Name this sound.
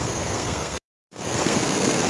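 rain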